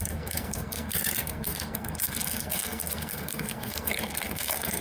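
Wrapper of a soccer trading card pack being torn open and crinkled: light, irregular crackling in several short spells.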